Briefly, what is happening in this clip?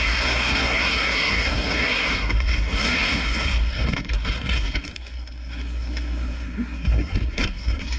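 Sprint car's 305 V8 engine heard from the onboard camera, its pitch swooping up and down with the throttle.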